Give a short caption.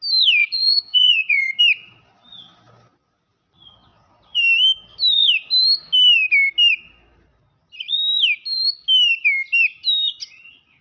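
Oriental magpie-robin singing loudly, six bursts of clear whistled phrases with sharp falling notes, separated by short pauses.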